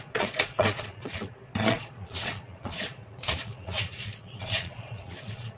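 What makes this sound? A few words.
mortar and pestle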